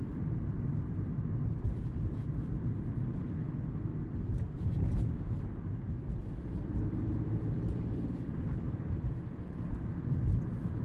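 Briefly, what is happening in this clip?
Cabin noise of a Volkswagen car driving along town streets.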